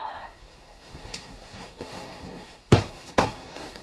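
Feather pillow being shaken and plumped by hand: two soft thumps about half a second apart near the end. Women's a cappella singing fades out at the very start.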